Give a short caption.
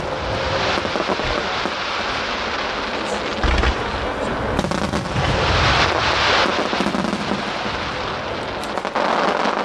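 Aerial firework shells bursting in quick succession: many sharp bangs, with spells of dense hiss and crackle in between.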